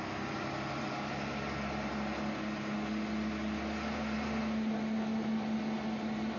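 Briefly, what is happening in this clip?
Ikarus 412 city bus heard from inside the passenger cabin while under way: a steady diesel drone with road noise. The engine note climbs a little.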